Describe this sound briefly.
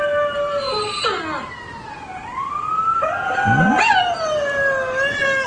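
Several dogs howling at once in long, overlapping howls, played back from a video through a speaker.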